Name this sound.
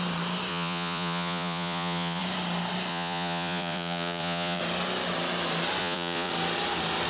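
tractor engine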